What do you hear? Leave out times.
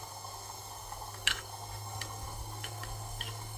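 Small soldering torch hissing faintly and steadily under a silver-overlaid bit cheek, with about ten scattered sharp ticks from the hot work while the solder is worked around the edges.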